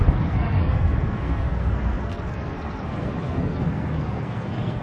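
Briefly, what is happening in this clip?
Wind gusting against the camera microphone: a low, uneven rumble that swells and eases.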